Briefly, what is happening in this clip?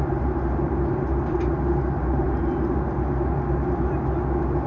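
Steady cabin noise inside a Boeing 737-800 during its descent: a constant rush of airflow over the fuselage and a steady low hum from its CFM56-7B turbofan engines, with a few faint ticks.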